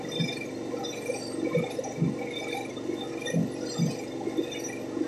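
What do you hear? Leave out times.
Fingertips rubbing and patting a serum into facial skin.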